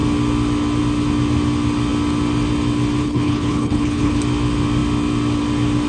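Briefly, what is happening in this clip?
A steady hum with one strong low tone and several fainter tones above it, like a running fan or motor.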